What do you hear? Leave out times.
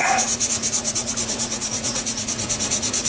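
Hand-sanding the acrylic-overcoated tip of a metal Dukoff saxophone mouthpiece with 220-grit sandpaper.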